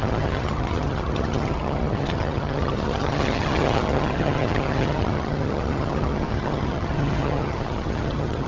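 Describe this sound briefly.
Surf washing over a shallow reef in slow surges, with wind rumbling on the microphone.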